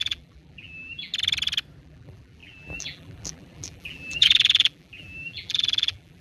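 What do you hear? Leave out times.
Female prenjak, a tailorbird, calling over and over.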